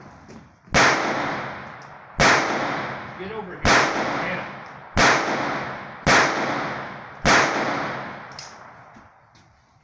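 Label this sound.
pistol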